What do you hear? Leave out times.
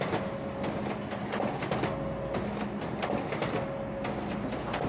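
Office photocopier running continuously.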